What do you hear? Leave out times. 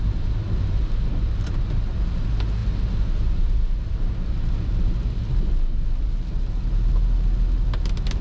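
Car driving on a wet road, heard from inside the cabin: a steady low rumble of engine and tyres, with a few brief sharp ticks scattered through.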